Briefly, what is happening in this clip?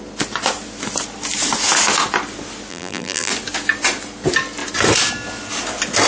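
A series of knocks and clicks from handling the stand mixer's beater and steel bowl.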